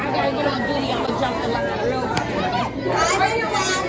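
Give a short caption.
Indistinct chatter of many voices talking over one another in a large indoor hall.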